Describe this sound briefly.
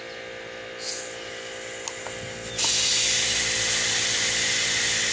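Small portable air compressor running with a steady hum.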